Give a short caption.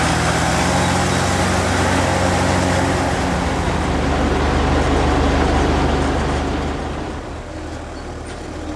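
Farm tractor's diesel engine running steadily at a feed mixer wagon.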